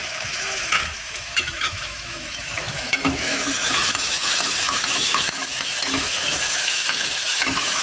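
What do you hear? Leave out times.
Marinated chicken and oil sizzling in hot aluminium pans on a gas stove, stirred with a steel ladle that scrapes and clinks against the metal again and again.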